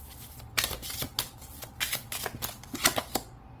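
A deck of oracle cards being shuffled by hand, a quick run of crisp card flicks and slaps starting just under a second in and stopping shortly before the end.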